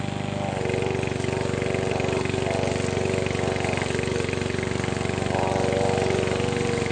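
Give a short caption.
Vigorun VTC550-90 remote-control tracked mower's petrol engine running steadily under load as it cuts through long grass.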